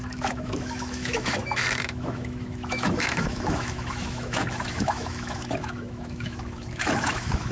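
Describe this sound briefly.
Steady low hum of a boat's engine running at idle, with wind and water noise and scattered short knocks and clatters.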